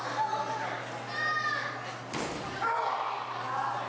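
A single hard impact on a wrestling ring, a body slamming onto the mat, a little over two seconds in, over crowd voices in a large hall. A high shout rings out just before the impact.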